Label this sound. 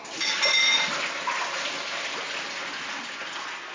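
pouring water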